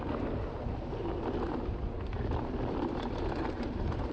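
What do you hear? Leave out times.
Cube Stereo 150 TM full-suspension mountain bike riding down a dirt trail: wind buffeting the microphone and tyre rumble, with constant rattling and knocking from the bike over the ground.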